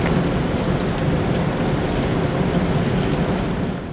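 Steady bubbling and churning of water in a semiconductor wet-bench rinse tank.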